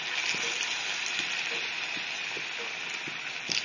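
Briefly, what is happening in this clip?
Onion-and-besan pakoras deep-frying in hot oil in a kadhai.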